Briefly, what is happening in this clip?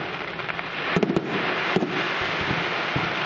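Aerial fireworks display.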